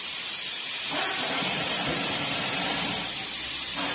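A steady high-pitched hiss, with faint low sounds underneath.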